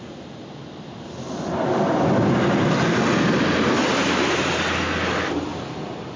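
PDQ LaserWash 4000 touchless car wash spraying water onto the car, heard from inside the cabin: a steady rush of spray that swells loud about one and a half seconds in, holds for about four seconds, then fades.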